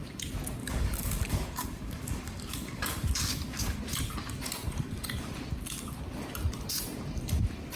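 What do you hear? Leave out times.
Close-up eating sounds: chewing and biting with irregular crisp clicks and crunches over soft low thumps.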